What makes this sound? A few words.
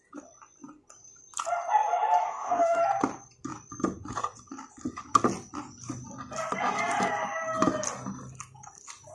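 rooster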